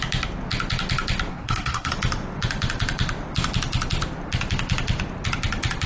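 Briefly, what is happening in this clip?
Obliterated75 mechanical keyboard with lubed Drop Holy Panda tactile switches, an FR4 plate and GMK Cafe keycaps being typed on, in quick runs of keystrokes separated by short breaks.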